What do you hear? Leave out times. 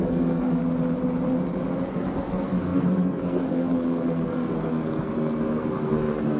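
Hovercraft (air cushion vehicle) engine and propeller running in a steady, loud drone.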